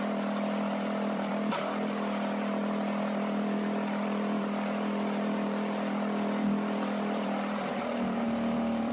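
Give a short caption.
Predator 212 single-cylinder four-stroke engine, with an aftermarket header and intake, held at full throttle near 5,000 rpm, running steadily against its modified governor.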